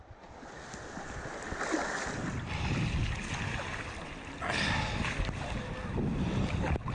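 Shallow river rapids rushing and splashing right around a camera at the water surface, with a low rumbling buffet on the microphone and louder surges of splashing about one and a half, two and a half and four and a half seconds in.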